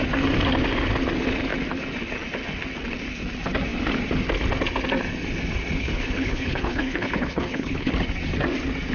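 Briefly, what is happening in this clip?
Mountain bike rolling fast down a dry dirt trail: a steady rush of wind and tyre noise on the dirt, broken by frequent knocks and rattles from the bike as it runs over bumps.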